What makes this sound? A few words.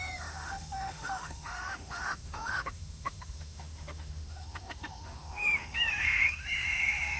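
rooster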